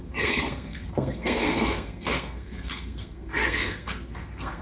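Black bean noodles being slurped and chewed off chopsticks: about four short, wet slurps, the loudest about one and a half seconds in.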